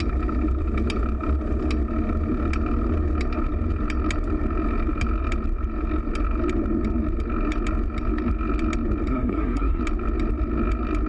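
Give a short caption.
Riding noise from a camera mounted on a moving fixed-gear bicycle: a steady rumble of wind and tyres on asphalt, with frequent small clicks and rattles from the bike.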